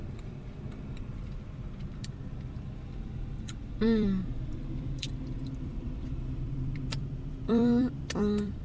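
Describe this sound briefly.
A woman humming short closed-mouth "mmm"s of enjoyment while chewing a bite of chocolate peanut-butter brownie cookie.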